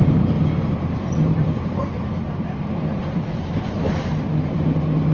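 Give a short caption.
Cummins ISL9 diesel engine of a NABI 40-foot transit bus heard from inside the passenger cabin, running through a ZF Ecolife six-speed automatic, its drone rising and falling several times.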